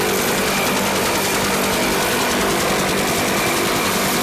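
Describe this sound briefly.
Military helicopter turbine engines and rotors running steadily, with a constant high turbine whine over the engine and rotor noise.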